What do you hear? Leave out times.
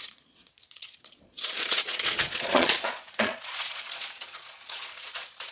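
Small clear plastic bags of diamond-painting rhinestones crinkling as they are handled.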